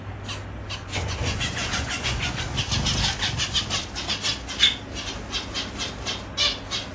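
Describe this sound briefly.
Zebra finches calling again and again with short, quick calls, over a steady low hum.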